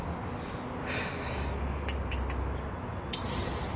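Fingernails clicking on the tab of a 16 fl oz aluminium can of Bang energy drink, then, near the end, a short sharp hiss of carbonation escaping as the tab starts to break the can's seal.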